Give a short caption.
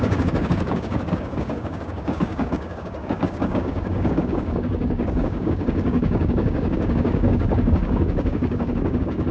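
Narrow-gauge steam locomotive working hard as it hauls a train.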